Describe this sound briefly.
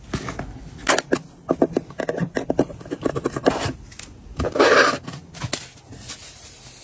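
A knife blade working the metal pour spout of a cardboard salt canister: a run of sharp clicks and scrapes.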